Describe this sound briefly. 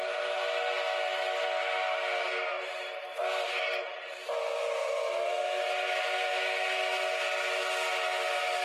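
Mogiana steam locomotive No. 761 sounding its steam whistle as a warning at a level crossing.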